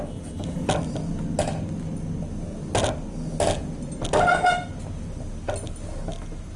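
Wooden spoon stirring thick soup in a metal kadhai, knocking against the pan's sides about once a second. Near the middle comes a louder cluster of knocks that ring briefly.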